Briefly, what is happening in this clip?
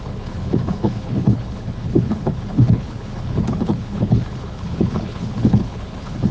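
Rain drumming on a car's roof and windshield, heard from inside the car: a steady patter with frequent louder drop hits.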